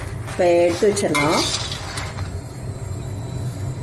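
A steel spoon scraping and clinking against an iron kadai as dry red chillies are stirred, the chillies fully dry-roasted. The clinks come in the first two seconds; after that only a low steady hum remains.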